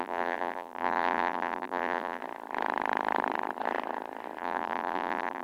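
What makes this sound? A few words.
cat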